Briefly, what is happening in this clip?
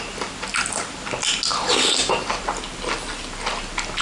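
Close-miked eating sounds of a person chewing bakso meatballs in spicy chilli broth: wet mouth smacks and clicks throughout.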